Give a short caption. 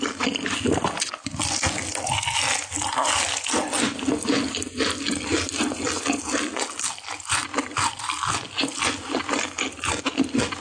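Close-miked crunching and chewing of sauced fried chicken, many quick crisp crunches following one another.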